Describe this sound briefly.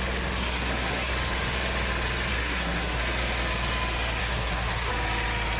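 1977 Kubota B7001 mini tractor's 0.8-litre three-cylinder diesel engine running steadily.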